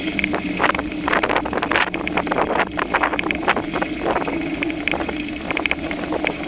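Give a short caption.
A bicycle rolling along a paved path, heard from a camera mounted on it: irregular rattling and clicking from the bike and its metal front basket over a steady low hum, with wind buffeting the microphone.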